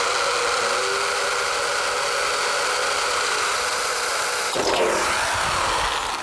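Electric drill boring into a thin metal dish: a steady whining, grinding run of the bit against the metal. About five seconds in the sound shifts briefly, then it dies away near the end.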